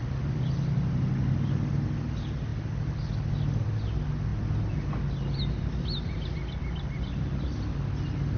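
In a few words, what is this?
outdoor ambience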